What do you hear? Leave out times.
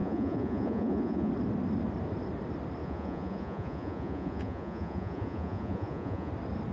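Jet airliner's engines rumbling as it passes.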